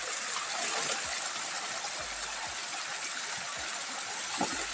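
Flood-swollen river water rushing steadily past, with a few low rumbles and a single sharp knock near the end.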